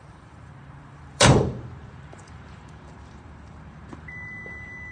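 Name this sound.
SUV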